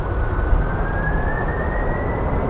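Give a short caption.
Jet engines of a Boeing 767-300 airliner running at takeoff power on its takeoff roll.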